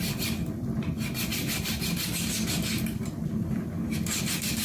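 A knife sawing through a plucked chicken's leg at the foot joint, rasping back and forth in quick strokes that come in a few short runs with brief pauses between them.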